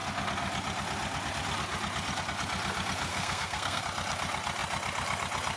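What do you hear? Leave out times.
Tractor engine running with an even, low chugging beat as the tractor drives up.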